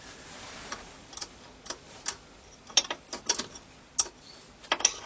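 A spanner working the top locking nut on the jacking screw under a Myford ML7 lathe bed, loosening it so the bed can be adjusted: about a dozen sharp metallic clicks and clinks at irregular intervals.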